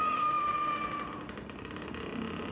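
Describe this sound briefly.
Super giant whistle bomb firecracker whistling.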